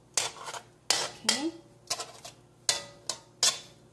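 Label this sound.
pot and utensil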